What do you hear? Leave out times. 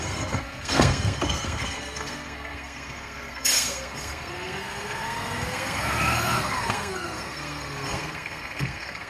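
McNeilus ZR automated side-loader garbage truck emptying curbside carts: the engine and hydraulics rise and fall in pitch as the arm grabs, lifts and shakes out a cart, with a string of sharp knocks as it dumps.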